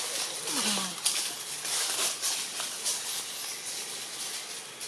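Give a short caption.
Outdoor ambience: a steady hiss with scattered rustles and crackles of dry leaf litter.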